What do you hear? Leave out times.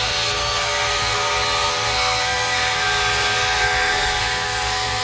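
Electric hair clippers running with a steady buzz as they cut short hair on the side of the head and the nape.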